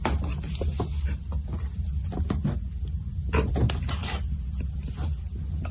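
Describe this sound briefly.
A kitten scrambling on a wooden floor and in a rope basket bed: irregular taps, scuffs and knocks over a steady low hum.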